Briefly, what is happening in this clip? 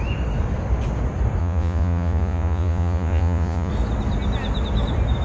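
Outdoor ambience.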